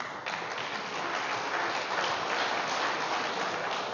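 Audience applauding, starting abruptly and thinning out near the end.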